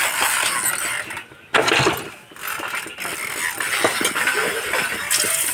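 A hand squishing and mixing thick gram-flour batter with cauliflower in a steel plate, with small clicks and clinks against the metal. The sound drops out briefly about one and a half seconds in, then comes a sharp knock.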